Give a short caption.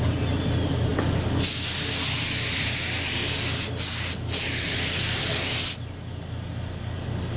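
Gravity-feed compressed-air spray gun laying on a coat of clear.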